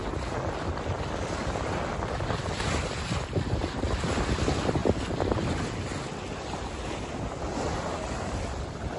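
Wind buffeting the microphone and the sea washing around a sailboat under way: a steady rushing noise that swells a little in the middle.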